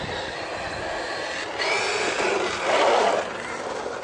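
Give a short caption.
Traxxas Maxx electric RC monster truck on a 3S battery driving on concrete, its motor whine rising and falling with the throttle over tyre noise.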